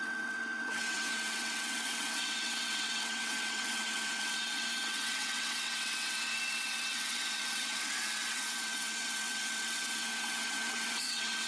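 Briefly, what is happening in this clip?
A table saw and its dust extraction switch on and run with a steady motor whine.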